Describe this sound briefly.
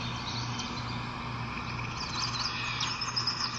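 Pre-recorded songbird chatter played from a small craft soundbox: quick chirps and twittering trills in clusters with short lulls between.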